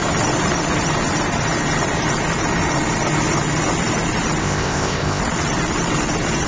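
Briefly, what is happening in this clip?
Loud, steady helicopter engine and rotor noise, unchanging throughout.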